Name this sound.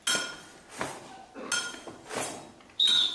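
metal clanking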